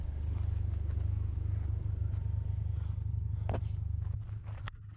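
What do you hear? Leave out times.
Ford Ranger's 2.3-litre four-cylinder engine running low and steady as the truck creeps down a rocky trail, with scattered crunching steps on loose rock.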